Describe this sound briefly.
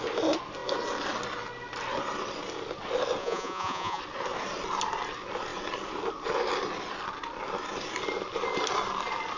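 A spatula stirring and scraping thick banana payasam around a metal pan, in uneven strokes with a few louder scrapes.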